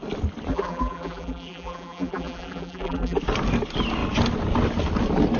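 Electric mountain bike riding over a dirt trail strewn with leaves, stones and roots: steady tyre noise with frequent small knocks and rattles from the bike over the bumps, getting louder about halfway through.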